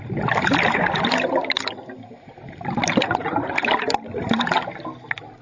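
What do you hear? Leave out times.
Scuba diver breathing through a regulator underwater.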